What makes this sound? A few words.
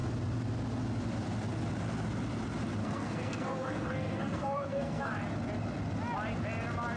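race cars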